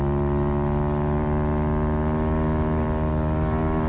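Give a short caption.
Apollo RFZ 125cc pit bike's single-cylinder four-stroke engine held at high revs on a flat-out top speed run, its pitch creeping slowly upward.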